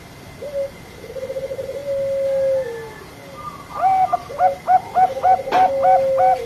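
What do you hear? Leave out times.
Zebra dove (Bangkok-type perkutut) cooing.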